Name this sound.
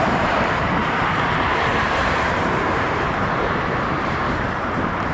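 jet engine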